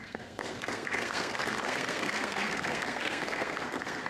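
Audience applause in a hall, a crowd clapping that swells about half a second in and eases off near the end.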